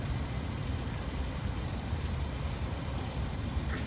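Steady, low outdoor background rumble with no distinct events.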